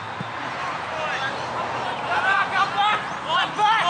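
Several people shouting and calling out on an open football field, with a run of short, loud, high-pitched yells in the last two seconds.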